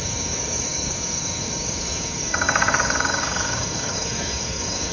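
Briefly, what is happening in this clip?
Wild birds calling over a steady, high insect drone.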